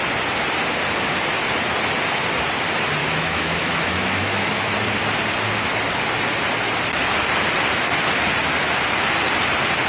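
Heavy rain pouring down in a cloudburst, a steady hiss on wet pavement and leaves. It grows a little louder about six and a half seconds in, with a single click soon after.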